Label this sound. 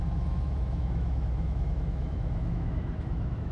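wind noise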